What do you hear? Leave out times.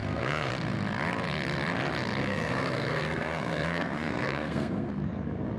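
Several racing quad ATV engines revving together, their overlapping pitches rising and falling as the riders throttle up and back off around the track and over the jumps.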